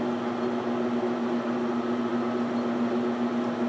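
Metal lathe running with a steady hum while a spiral-flute 1/4-20 bottoming tap cuts threads into a spinning copper rod, power-tapping a threaded hole.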